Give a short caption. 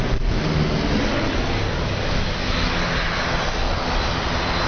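Aircraft engines running.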